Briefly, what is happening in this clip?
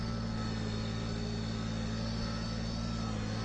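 Kubota BX1880 compact tractor's three-cylinder diesel engine running steadily as the tractor drives slowly over the forest floor, its pitch wavering a little.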